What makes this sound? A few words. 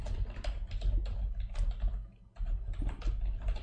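keyboard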